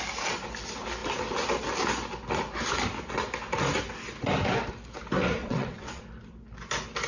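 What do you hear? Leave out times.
Cardboard and plastic packaging of a Pokémon card pin collection box being handled and opened: scattered clicks, taps and rustling.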